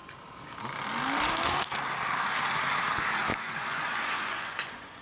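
Athearn Blue Box F7 HO-scale model locomotive running along sectional track, running really nice: an even whirring of motor and wheels that swells over about a second, holds, then fades away near the end. A few sharp clicks stand out, the loudest about three and a half seconds in.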